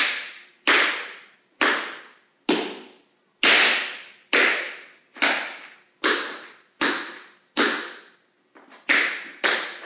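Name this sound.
tap shoes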